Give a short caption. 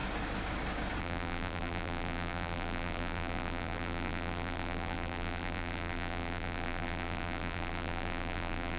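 A van engine idling steadily close by, a constant low rumble with no change in speed.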